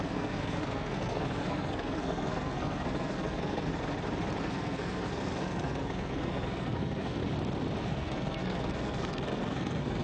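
Fishing boat's engine running steadily, an unbroken low drone.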